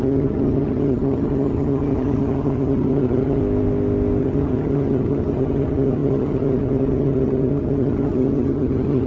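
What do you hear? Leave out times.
Ducati Scrambler's air-cooled L-twin engine running at a steady freeway cruise, a constant drone with wind rush.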